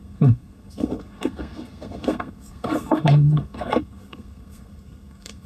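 Light rustling and scattered clicks from handling a clear plastic cup of sphagnum moss holding a plant cutting, with two brief voice sounds from a person, about half a second in and near the middle.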